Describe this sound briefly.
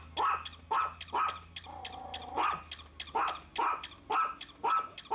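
Small dogs, a Chihuahua and a Yorkshire terrier, barking in rapid runs of sharp yaps.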